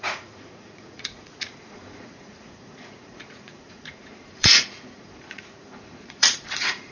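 Metallic clicks from a Smith & Wesson M&P Shield pistol being worked by hand during takedown. A few light clicks come first, then a sharp loud snap about four and a half seconds in. A second snap follows nearly two seconds later, with a short rattle of smaller clicks.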